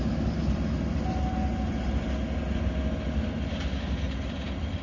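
SM42 diesel shunting locomotive running as it moves off along the track, a steady low engine rumble that slowly fades.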